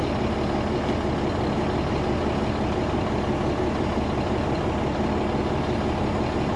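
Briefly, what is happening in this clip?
Caterpillar C13 ACERT diesel engine of a 2009 NABI 416.15 transit bus running steadily at an even speed, with its engine cooling fans on. There is no revving and no gear change.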